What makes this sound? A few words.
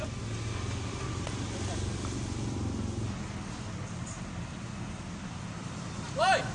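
traffic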